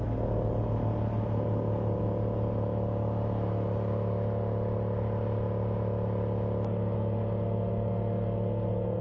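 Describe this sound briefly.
Sport motorcycle engine running at a steady cruise with road and wind noise.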